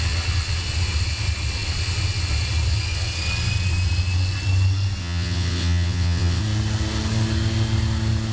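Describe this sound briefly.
Air Tractor crop duster's engine and propeller, heard close up from under the wing.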